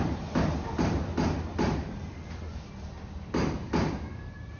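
Sharp knocks, five in quick succession about 0.4 s apart, then after a pause two more about three and a half seconds in.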